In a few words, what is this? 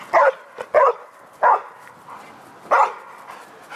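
dog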